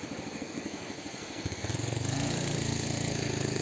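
Yamaha jet ski engine idling with a rapid, even pulse, then throttling up a little under two seconds in to a steady, louder run.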